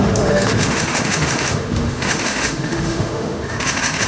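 Several rapid bursts of camera shutters clicking during a posed photo opportunity, over low murmuring voices.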